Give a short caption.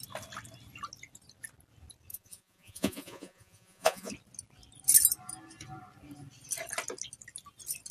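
Hands washing raw green mangoes in a basin of water, with small splashes as the wet fruit is lifted out and knocks as it drops into a plastic colander basket.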